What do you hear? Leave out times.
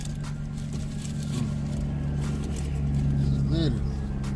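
Steady low running hum of a parked car heard from inside the cabin.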